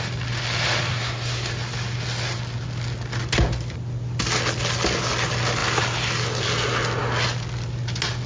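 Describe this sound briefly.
Wet sponge scrubbing a sink basin and being squeezed in soapy lather: scratchy, crackly rubbing in uneven strokes.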